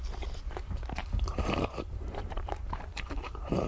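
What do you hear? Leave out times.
Close-miked mouth sounds of eating: wet chewing and small lip clicks.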